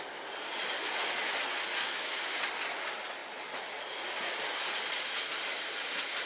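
Old gauge 1 tin-plate toy train running on metal track: a steady rattle of wheels on the rails that grows louder about half a second in, with sharp clicks over the rail joints near the end.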